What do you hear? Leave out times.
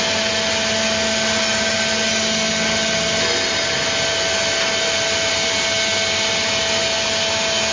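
Vertical hydraulic baler's power unit, an electric motor driving a hydraulic pump, running with a steady, even noise.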